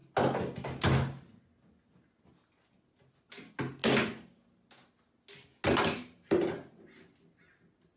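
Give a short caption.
Plastic shampoo and body-wash bottles knocked off a bathtub rim by a small dog, falling into the tub. Sharp knocks come in several bunches with quiet pauses between.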